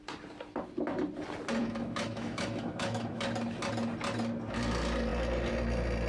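Scanning club light starting up: its stepper-motor-driven mirrors rattle through their start-up indexing with a rapid run of clicks and a buzzing tone. About two-thirds of the way through, a steady low hum sets in and holds.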